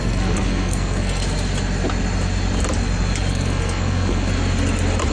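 Unger water-fed pole brush with a microfiber pad worked down window glass: a faint steady rumble and hiss with a few light clicks and taps from the pole and pad.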